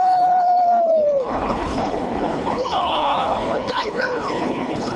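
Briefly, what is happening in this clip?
On-ride audio of a B&M inverted roller coaster: a long held yell as the train goes over the top.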